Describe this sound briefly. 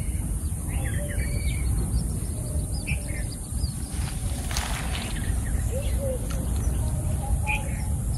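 Small birds chirping in short, scattered calls over a steady low rumble.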